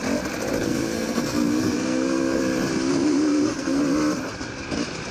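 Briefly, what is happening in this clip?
Dirt bike engine running close up under riding load.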